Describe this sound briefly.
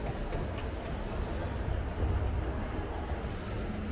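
Moving escalator running with a steady low mechanical rumble, heard while riding it, in an indoor mall's background noise.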